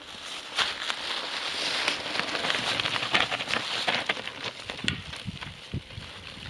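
Mountain bike riding past on a loose gravel and rock descent: tyres crunching and crackling over stones, with sharp clicks and knocks. It grows louder as the bike comes close, is loudest about two to three seconds in, then eases off.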